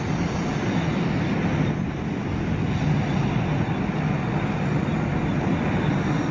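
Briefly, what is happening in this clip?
Jet engines of an Airbus A320 airliner taxiing at low power: a steady rumble and hiss with a constant high whine, and a low hum that swells and fades now and then.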